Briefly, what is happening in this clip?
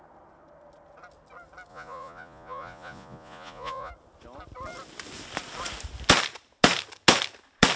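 Canada geese honking as they come in over the decoys.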